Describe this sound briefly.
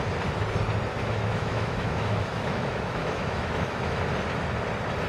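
R62A subway train rolling past in a rail yard: a steady rumble of the cars and wheels on the track.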